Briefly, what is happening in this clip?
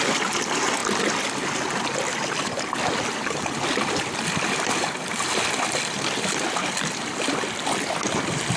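Small choppy waves lapping and splashing at the water's edge, a steady wash broken by many irregular light splashes.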